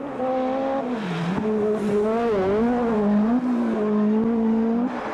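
Group B rally car engine at high revs on a gravel stage. The pitch dips and climbs several times as the driver lifts, shifts and gets back on the throttle, wavering for a moment around the middle. About five seconds in, the engine note drops away and a hiss of noise is left.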